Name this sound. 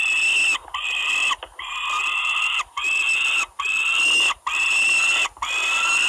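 falcon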